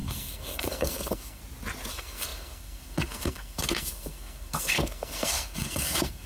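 Handling noise: soft rubbing and scattered light knocks and clicks as hands turn a leather sneaker over a cardboard shoebox, with fingers brushing close to the microphone.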